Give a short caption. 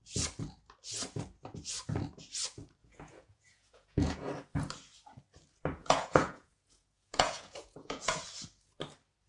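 Stainless-steel mixing bowl being handled and tipped as bread dough is eased out onto a floured wooden worktop: a string of irregular scrapes, knocks and light metal clinks, with soft pats of hands on the dough.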